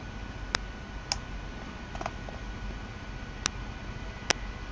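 Half a dozen sharp, unevenly spaced clicks from the buttons of a plastic fischertechnik Bluetooth joystick controller being pressed, over a steady low hiss.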